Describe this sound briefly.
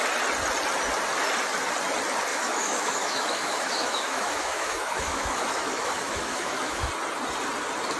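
Shallow river rushing steadily over rocks and riffles. A few faint low thumps sound now and then.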